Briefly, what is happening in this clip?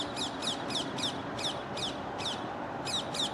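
Steady road traffic noise.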